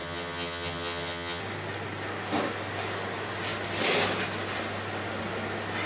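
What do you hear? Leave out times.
Garlic cloves rubbed on a small metal hand grater: quick, scratchy rasping strokes in three short runs.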